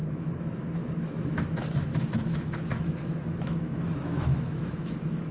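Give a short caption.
Electric fan running with a steady hum.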